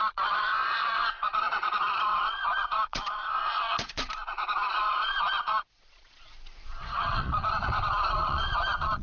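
A flock of geese honking, many calls overlapping without pause. The honking breaks off abruptly about five and a half seconds in, returns a second later with wind rumbling on the microphone, and breaks off again near the end. Three sharp clicks about halfway through.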